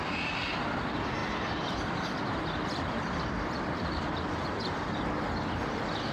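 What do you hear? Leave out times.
Steady outdoor background noise, a low rumble with hiss, with no clear single event standing out.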